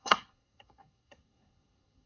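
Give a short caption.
Toy packaging being handled: paper sheets and a thin plastic tray rustling and clicking. The sound comes in a few short bursts.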